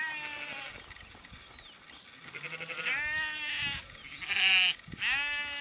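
A flock of sheep bleating: about four separate drawn-out, wavering calls, the loudest and harshest one a little past the middle.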